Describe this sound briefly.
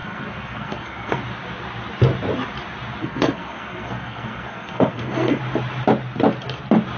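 Light wooden knocks, taps and clicks as the pieces of a flat-pack wooden stand are slotted together and handled on a desk, coming in irregular clusters.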